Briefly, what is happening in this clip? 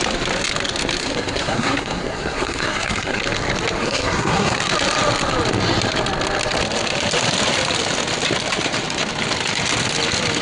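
Electric Traxxas TRX-4 scale RC crawler driving over rock and dirt: tyres crunching and crackling on grit, stone and dry leaves, with the whine of its motor and gears rising and falling at times.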